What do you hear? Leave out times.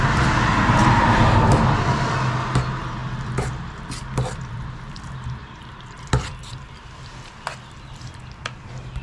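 Food sizzling in a hot pan.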